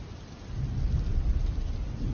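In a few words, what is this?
thunderstorm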